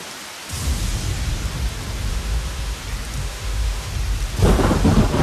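Rain falling steadily. About half a second in, a low rolling rumble of thunder comes in and carries on under it. The storm gets louder near the end.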